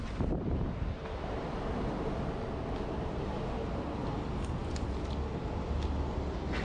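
City street traffic noise: a steady low rumble of passing vehicles, with a few short rustles near the end.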